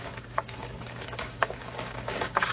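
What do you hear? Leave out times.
Tissue paper crinkling and rustling as it is handled and pulled out of a small quilted plush pouch.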